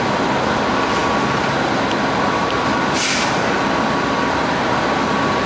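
Potato chip production line machinery and conveyor running with a steady, loud mechanical din. A short burst of hiss cuts in about two and a half seconds in.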